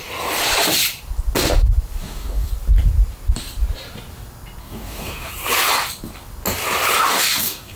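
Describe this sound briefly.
Floor squeegee pushing water across a wet concrete floor.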